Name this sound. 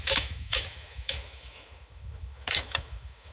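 camp chair poles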